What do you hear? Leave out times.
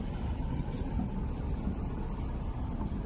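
A Hong Kong Light Rail Phase 1 car rolling slowly past and away over depot trackwork: a steady rumble of wheels on rail.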